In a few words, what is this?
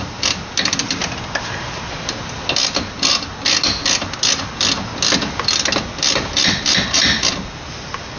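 ratchet wrench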